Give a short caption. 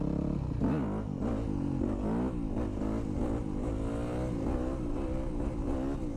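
2010 Yamaha YZ250F's single-cylinder four-stroke engine revving hard under load, its pitch rising and falling over and over as the throttle is worked through the gears and into a wheelie.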